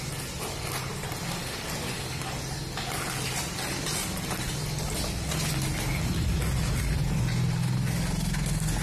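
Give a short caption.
Rottweiler puppies eating from stainless steel bowls: scattered clicks, clinks and chewing noises as the bowls knock on the floor.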